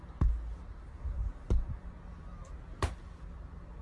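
Three sharp taps about a second and a quarter apart over faint room hiss, the first the loudest.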